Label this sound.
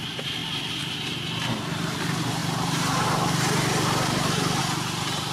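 vehicle engine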